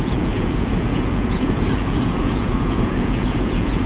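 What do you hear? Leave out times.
Two EMD G22AR diesel-electric locomotives hauling a loaded train of four-wheel log wagons at low speed. The engines and wagon wheels on the rails make a steady run that grows louder as the train approaches.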